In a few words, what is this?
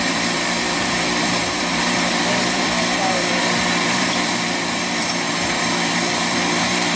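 electric mixer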